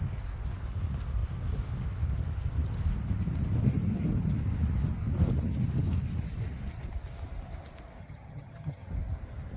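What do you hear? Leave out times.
Street ambience on a walk: footsteps on paving over a steady low rumble of wind on the microphone.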